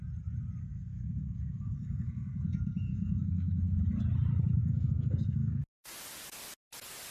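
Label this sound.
pickup truck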